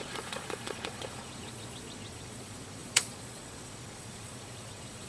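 Fishing reel being cranked to retrieve a jig, ticking rapidly at about six clicks a second and fading out about one and a half seconds in. A single sharp click follows a little past two and a half seconds in.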